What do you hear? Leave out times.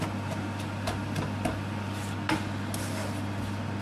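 Wooden spatula stirring sliced onions in a non-stick wok, with irregular taps, knocks and scrapes against the pan. A steady low hum runs underneath.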